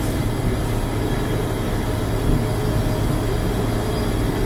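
Steady background drone of a commercial kitchen, a rushing noise with a low hum under it, as from ventilation and gas burners.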